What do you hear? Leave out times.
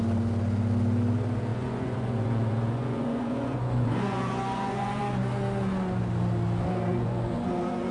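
In-car sound of a VW Rabbit race car's engine running hard on track, its note climbing and dropping in pitch several times as the car accelerates, shifts and slows for corners.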